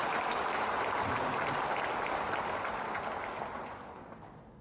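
Audience applauding, a dense patter of clapping that fades away about four seconds in.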